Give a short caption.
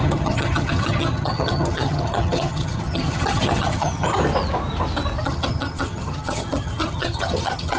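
Chicken clucking.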